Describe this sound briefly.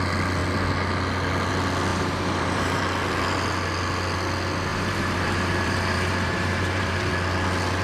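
Tractor engine running steadily under load while pulling a working New Holland big square baler.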